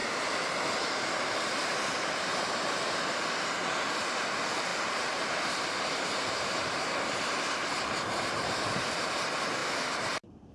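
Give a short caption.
Volcanic fumarole venting steam with a steady hiss.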